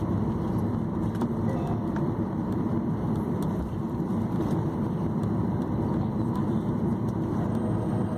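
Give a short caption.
Inside the cabin of a jetliner decelerating on the runway after touchdown.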